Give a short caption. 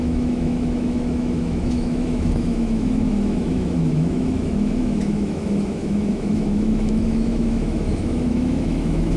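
Inside an Alexander Dennis Enviro 200 MMC single-deck bus on the move: its engine and drivetrain give a steady drone.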